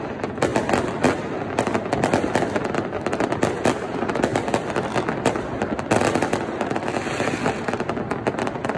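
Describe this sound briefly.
Many fireworks and firecrackers going off at once across a city: a continuous, unbroken crackle of overlapping bangs, with no pause.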